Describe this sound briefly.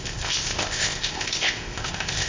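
Clear plastic packaging sleeves crinkling as they are handled and moved across the table.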